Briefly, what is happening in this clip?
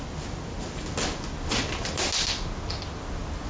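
Kitten playing: irregular rustles and light clicking taps of its paws and the string on plastic wrapping and floor.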